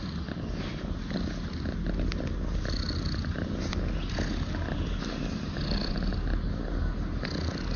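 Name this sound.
cat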